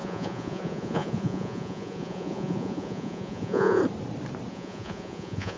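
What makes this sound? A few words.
cat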